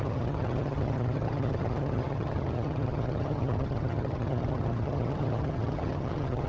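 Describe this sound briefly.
Tecnam P92 Echo Super ultralight's engine and propeller running steadily in flight, a constant loud low drone that holds the same pitch throughout.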